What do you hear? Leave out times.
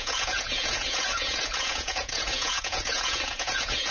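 Dense, uneven scratchy crackling noise with no clear tone, most of it high-pitched and flickering throughout.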